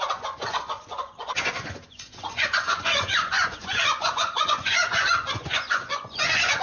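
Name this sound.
chicken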